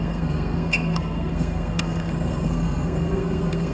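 A screwdriver turning the cable-clamp bolt of a mechanical disc-brake caliper as it is tightened: a short squeak with a click about a second in, then single sharp clicks near two seconds and near the end, over a steady low hum.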